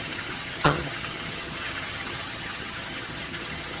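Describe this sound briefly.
Ham slices and scrambled egg sizzling steadily in a frying pan.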